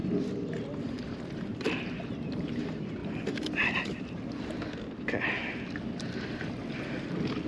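Water lapping against a plastic kayak's hull with wind on the microphone, broken by a few short knocks and clicks as gear is handled in the cockpit.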